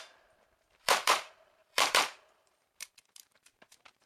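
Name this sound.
pistol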